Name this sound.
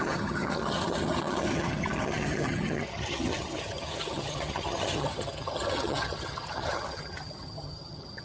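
water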